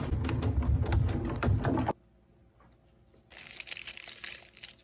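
Rolling mill running with a low rumble and rapid clicking as a strip of indium is flattened between its rollers; the sound cuts off abruptly about two seconds in. After a short pause, thin, soft indium foil is crinkled and crumpled by hand, giving a light crackling.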